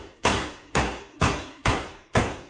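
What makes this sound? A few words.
dead-blow mallet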